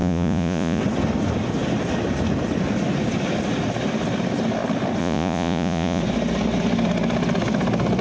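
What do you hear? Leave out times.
Mil Mi-17 twin-turbine military helicopter flying low overhead, its main rotor chopping rapidly over the steady rush of the engines.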